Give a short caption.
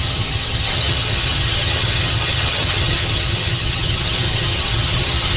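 Aerosol spray can hissing steadily without a break, with a low rumble underneath.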